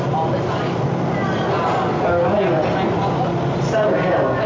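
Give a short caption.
TTC subway train running, a steady low rumble heard from inside the car, with faint voices over it.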